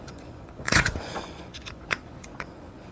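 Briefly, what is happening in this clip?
A screwdriver pressing a snap ring onto the inner axle stub of a Dana 60 front hub, metal against metal.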